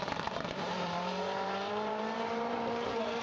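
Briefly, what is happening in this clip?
A Lotus Elise and an Alfa Romeo launching side by side off a drag strip start line at full throttle.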